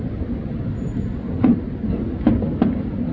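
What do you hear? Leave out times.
Distant aerial fireworks bursting: about ten sharp bangs at irregular intervals over a steady low rumble.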